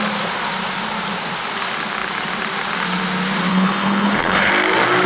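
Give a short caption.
Mercury 200 outboard motor running under way, with the rush of wind and water.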